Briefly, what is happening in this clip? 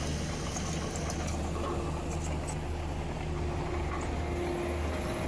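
Bomag BW211D-40 single-drum road roller's diesel engine running steadily while it compacts loose soil, with a deep, even low rumble.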